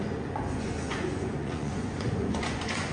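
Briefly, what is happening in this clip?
Knocks and clinks of cups and tools handled on a café counter.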